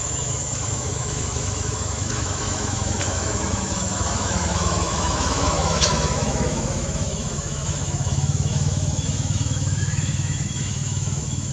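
Steady low hum of a running engine, with one sharp click about six seconds in.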